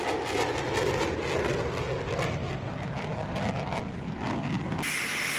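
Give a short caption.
Fighter jet engine noise at high power as the jet flies past, with a crackling edge.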